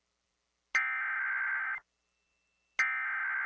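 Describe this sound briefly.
NOAA Weather Radio Emergency Alert System activation.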